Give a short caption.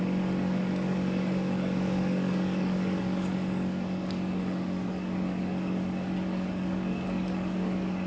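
Cotton candy machine's motor spinning the heated head, a steady hum.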